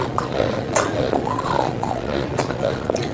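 Wet pieces of fired clay pot being crunched and chewed, a run of small crisp crackles with one sharper snap about half a second in.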